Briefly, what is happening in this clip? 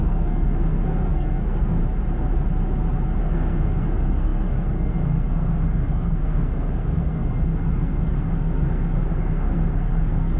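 Steady drone of a jet airliner's cabin in cruise, a deep even rumble of engine and airflow noise.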